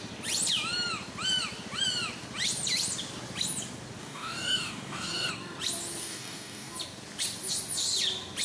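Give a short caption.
Baby monkey crying: a long run of short, high-pitched, arched whimpering squeals, repeated many times in quick series.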